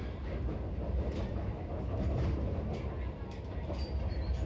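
Interior running noise of an MTR Kwun Tong line C-Train on the move: a steady low rumble of wheels and traction equipment with occasional clicks from the wheels on the rails.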